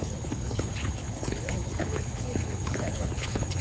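Tennis ball struck by a racket right at the start, a sharp, loud pock, followed by the rally's further ball hits and bounces and players' shoes on the hard court as short scattered knocks.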